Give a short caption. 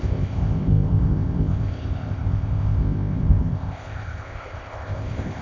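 Low, uneven rumble of wind buffeting the microphone, over faint outdoor road ambience as cyclists pass.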